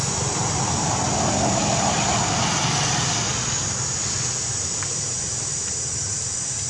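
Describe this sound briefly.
Steady high insect buzzing over a low rumble.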